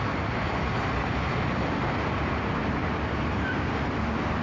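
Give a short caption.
Car driving through a parking lot amid steady road traffic noise.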